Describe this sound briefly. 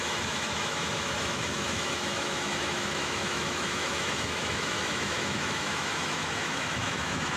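Maxxi Bimo Xtreme combine harvester running under load while harvesting rice: a steady drone of its engine and threshing machinery.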